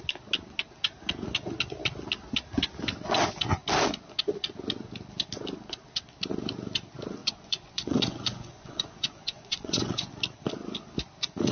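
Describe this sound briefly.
Don Sphynx kittens suckling at their mother: a fast run of small wet clicking and smacking sounds.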